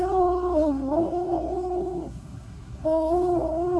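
A voice singing a wordless vocal run, demonstrating an R&B-style riff: a phrase that dips in pitch and settles on a long held note, a short break, then a second phrase that wavers and falls away near the end.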